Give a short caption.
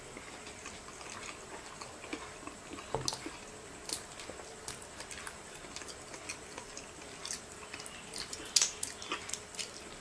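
Close-miked eating of sauce-coated balut eggs: wet chewing, lip smacks and finger licking, broken by many scattered sharp clicks and taps.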